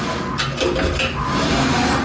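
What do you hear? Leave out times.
Mini CNC vertical mill (Skyfire SVM-1) machining a set-screw hole in an aluminium part under coolant.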